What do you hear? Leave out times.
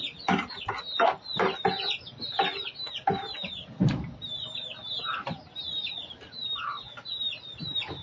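Birds chirping over and over in short high calls, with clucking among them.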